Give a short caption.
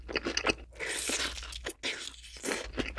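Close-miked eating sounds: loud crunching bites of sauce-coated fried chicken and slurps of black bean sauce noodles, with wet chewing in between.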